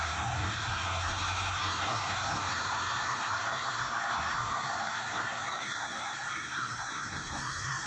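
Steady hiss of rain heard from inside a vehicle, with a low engine hum under it that fades about halfway through.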